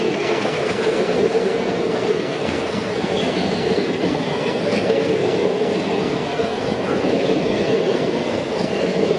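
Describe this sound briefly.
Passenger train coaches running past close by at speed.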